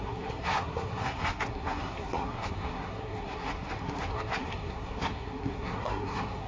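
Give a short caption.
Tennis rally.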